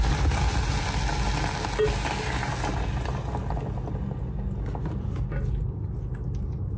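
Bacon and minced garlic sizzling in a small frying pan with stirring. The sizzle dies down from about three seconds in as milk goes into the pan, leaving a few light clicks of the utensil against the pan.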